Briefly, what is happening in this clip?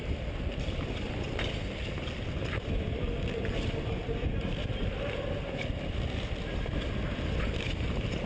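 Wind rushing over a helmet-mounted camera's microphone as a short-track speed skater glides around the rink.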